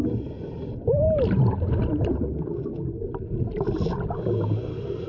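Underwater sound on a scuba dive: a steady low bubbling rumble with two spells of hiss, typical of breathing through a scuba regulator, and a brief muffled rising-and-falling tone about a second in.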